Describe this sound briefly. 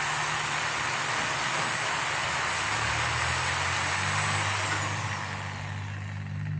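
Reciprocating saw cutting through half-inch PVC pipe at an angle: a steady, loud buzz of the blade through the plastic.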